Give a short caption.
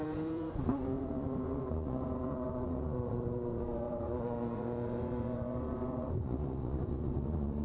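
Honda CBX 1000's inline-six engine through open pipes, accelerating through the gears. Its pitch climbs in several rising runs, each cut off by a sharp drop at a shift.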